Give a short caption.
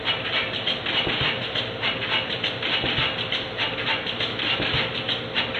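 Pouch converting machinery running, with a steady, rapid clattering and ticking of its moving parts.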